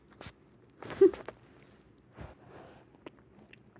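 Close-up mouth sounds of someone chewing soft, squishy gummy fruit snacks: small wet smacks and clicks scattered through, with a short, louder hum about a second in.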